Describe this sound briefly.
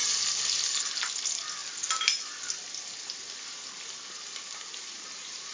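Sliced onion frying in hot coconut oil in an aluminium pressure cooker.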